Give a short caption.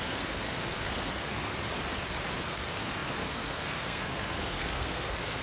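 Steady low hiss of the recording's background noise, even throughout.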